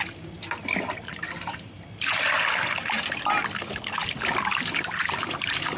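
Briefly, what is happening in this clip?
Cut potatoes being washed by hand in water: water trickling and splashing, with the pieces clicking against each other.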